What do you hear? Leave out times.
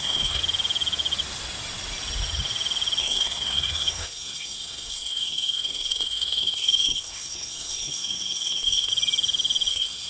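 Crickets chirping: a steady very high trill.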